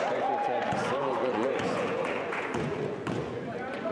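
A basketball is dribbled on a hard gym floor during play, a few sharp bounces, under voices calling out.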